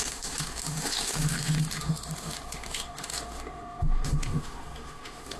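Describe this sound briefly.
Crispy fried chicken crackling as it is pulled apart by hand, with chewing.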